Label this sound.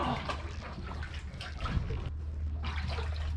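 water splashing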